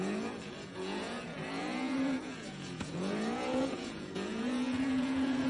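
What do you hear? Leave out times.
Car engine revving hard in repeated rises and falls as the car drifts and spins on wet pavement.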